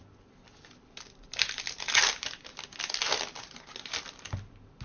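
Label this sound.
card pack wrapper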